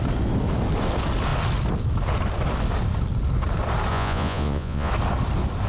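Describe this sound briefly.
Wind buffeting a body-worn action camera's microphone while skiing downhill, a heavy rumble, with the skis' hiss over packed snow swelling at each turn.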